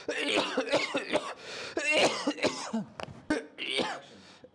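A man coughing over and over, with throat clearing in between.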